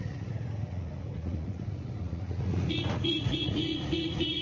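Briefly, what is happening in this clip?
Vehicle horn honking in street traffic.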